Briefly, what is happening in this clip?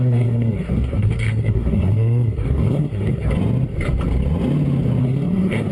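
Chevy 572 big-block V8 of an off-road buggy, heard from the cockpit, revving up and down again and again while driving over rough ground, with scattered knocks and scrapes from the chassis.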